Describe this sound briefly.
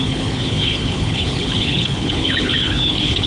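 Many birds chirping continuously together in the bush around a waterhole, a dense, busy chorus of rapid high calls, over a faint low steady drone that shifts in pitch now and then.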